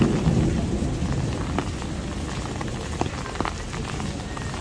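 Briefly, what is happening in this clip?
Heavy rain of a downpour falling steadily.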